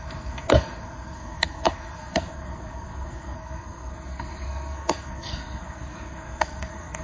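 A few scattered sharp clicks and taps over quiet room tone, the loudest about half a second in, from hands and tools working around a small motorcycle's greasy front sprocket and chain.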